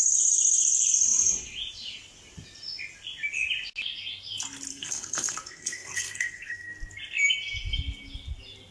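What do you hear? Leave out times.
Vegetable corer scraping and crunching into a raw peeled potato, a rapid run of short, squeaky scraping strokes that comes in several bursts.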